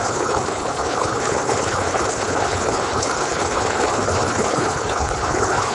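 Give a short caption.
A pot of rice in tomato-paste broth bubbling at a steady boil, with a continuous crackle of bursting bubbles.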